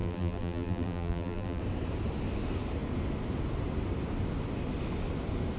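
Steady low rushing noise, heaviest in the bass, with no separate clicks or knocks.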